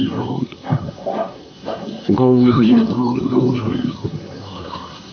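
A man speaking, in two stretches split by a short pause about half a second in; the second stretch is louder and fades toward the end.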